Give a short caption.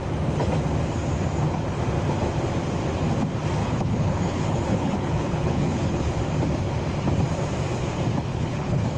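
Amagi Railway diesel railcar running along the line, heard from inside the car: a steady rumble of wheels on rail with occasional faint rail-joint clicks.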